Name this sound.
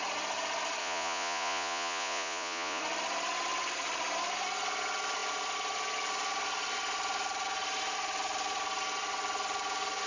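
lathe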